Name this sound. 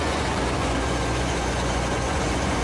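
car engine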